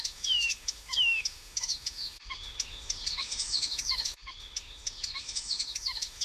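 Birdsong: rapid twittering chirps with a few clear descending whistles. It is a recording with abrupt cuts, and the same passage repeats a few seconds later.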